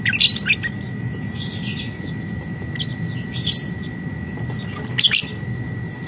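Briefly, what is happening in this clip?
Lovebirds chirping in short, shrill calls.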